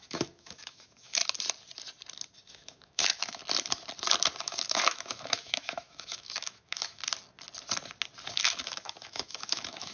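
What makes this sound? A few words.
foil wrapper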